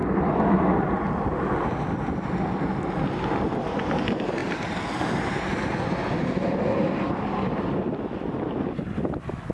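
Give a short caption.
Dassault Falcon 20 business jet's twin rear-mounted turbofan engines at takeoff power through the takeoff roll and liftoff.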